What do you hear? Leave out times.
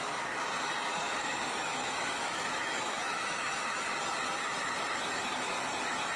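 Heat gun blowing hot air over a wet acrylic pour painting.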